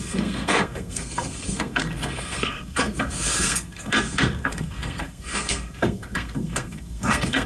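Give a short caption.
Rubber corner seal being pressed and slid onto the steel edge of a Ford Bronco tailgate by hand: irregular faint rubbing, clicks and knocks of rubber and plastic against the metal.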